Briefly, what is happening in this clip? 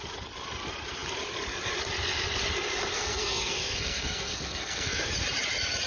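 Radio-controlled crawler truck driving, its electric motor and gears whining and changing pitch with the throttle.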